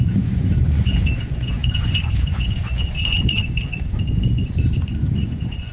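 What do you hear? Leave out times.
A hunting dog's collar bell jingling steadily and unevenly as the dog works through the cover.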